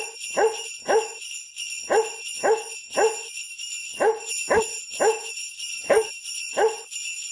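Sleigh bells jingling steadily under eleven evenly timed dog barks in groups of three, three, three and two, starting and stopping together as a set sound clip rather than live barking.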